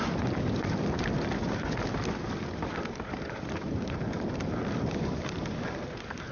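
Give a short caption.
Mountain bike rolling down a dirt forest flow trail: tyres rumbling over soil and roots, with irregular sharp clicks and rattles from twigs and the bike, and wind rushing on the microphone.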